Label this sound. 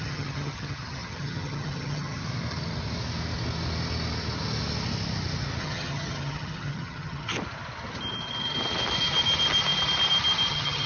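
golf cart engine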